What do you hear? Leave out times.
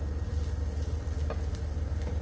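Oyster mushroom strips frying in a nonstick skillet on an induction cooktop, a spatula stirring and tossing them with an occasional light click, over a steady low hum.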